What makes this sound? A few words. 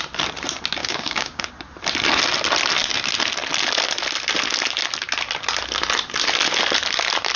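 plastic bag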